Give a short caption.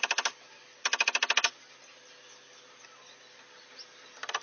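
A wooden-handled hammer driving small nails into thin wooden trellis slats: short bursts of quick, sharp taps, about twenty bursts with brief pauses between.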